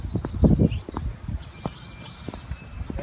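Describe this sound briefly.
Footsteps of a person walking over an asphalt driveway onto dry grass and soil.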